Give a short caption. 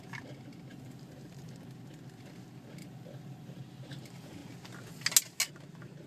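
Inside an Audi A4 B6 rolling slowly: a steady low drone from a bad wheel bearing, swelling and easing, over the tyres' road noise.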